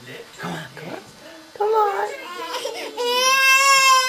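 A baby's voice: a couple of short whiny vocal sounds, then one long high-pitched held note near the end.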